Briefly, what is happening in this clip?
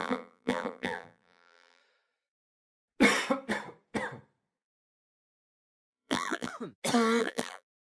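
A person coughing in repeated short fits of two to four coughs each, about ten fits in all.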